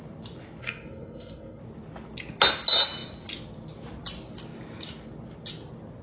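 A metal spoon clinks twice against a hard surface, sharp and ringing, about two and a half seconds in, followed by a few small faint taps and clicks of handling.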